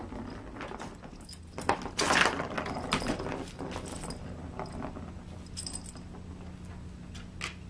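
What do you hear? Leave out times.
A small plastic ball clattering and rolling around a plastic circuit track as a cat bats at it, in three spells of rapid rattling and clicking.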